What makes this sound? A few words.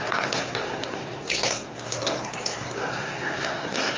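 yogurt pouring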